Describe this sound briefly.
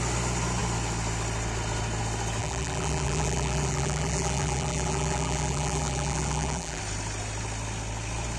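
JCB 3DX backhoe loader's diesel engine running steadily while the machine levels loose soil with its front bucket.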